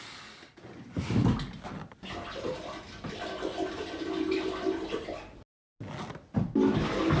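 Rushing water, steady, with a faint pitched hum in the middle. It cuts off abruptly about five and a half seconds in.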